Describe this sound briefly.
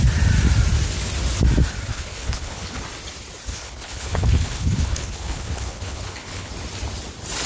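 Wind buffeting the microphone, a low rumble that comes and goes in gusts.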